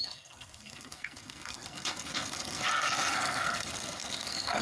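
A flock of pigeons taking off, their wings clattering, with two sharp claps a little after two seconds in. A thin rising whistle comes near the end.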